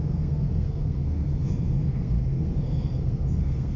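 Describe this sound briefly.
Steady low rumble of a passenger train running at speed, heard from inside the carriage.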